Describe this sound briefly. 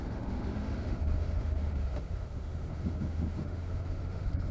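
Honda NC700X's parallel-twin engine pulling away from a stop.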